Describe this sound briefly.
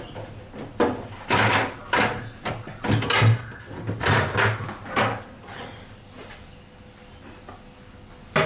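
Sharp plastic clicks and knocks from hands working at the plastic housing at the top of a refrigerator's fridge compartment.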